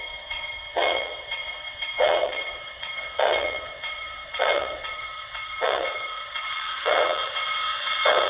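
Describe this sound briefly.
Onboard sound system of a Broadway Limited Imports HO scale New York Central Commodore Vanderbilt 4-6-4 Hudson model locomotive, playing steam exhaust chuffs as the model runs slowly. The chuffs are slow and even.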